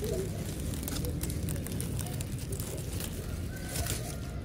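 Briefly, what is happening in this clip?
Grass and dry leaves rustling with scattered light clicks as wild strawberries are picked by hand, with a few faint bird calls.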